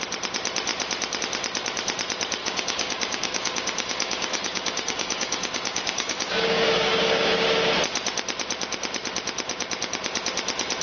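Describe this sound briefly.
Kent KF9 hydraulic hammer on a compact track loader, its chisel pounding into gravel and dirt with rapid, steady blows.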